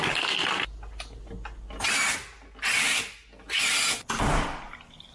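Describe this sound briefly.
SodaStream carbonating a bottle of water.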